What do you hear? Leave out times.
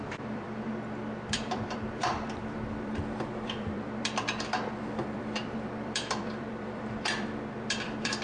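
Sharp metal-on-metal clicks and taps at uneven intervals, some in small clusters, from a nut and hand wrench being worked onto the exhaust midpipe's bolts by hand, over a steady low hum.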